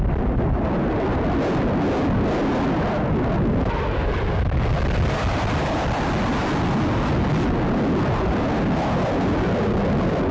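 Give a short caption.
Steady jet engine noise from a fighter jet in flight, with wind buffeting the microphone.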